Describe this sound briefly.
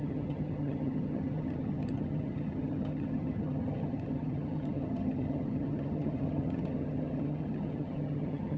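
Steady noise of an Airbus airliner's turbofan engines and rushing airflow heard inside the cabin in flight.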